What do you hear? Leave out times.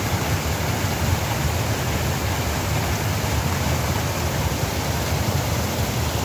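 Waterfall cascading over rock ledges into a stream.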